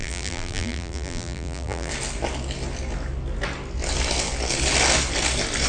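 Bubble wrap and a plastic bag crinkling and rustling as hands unwrap a camera lens, with irregular crackles that grow louder about three and a half seconds in.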